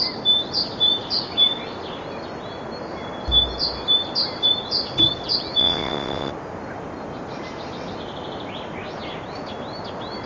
what midnight sounds like
Spring night with brids chirping in the forrest and a waterfall in the background. A little loud on the recording.
birds, night, Spring, waterfall